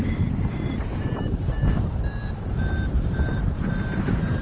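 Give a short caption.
Paragliding variometer beeping in short tones in quick succession, its pitch stepping up and down, the tone a vario gives while the glider climbs in lift. Heavy wind rush on the microphone runs underneath.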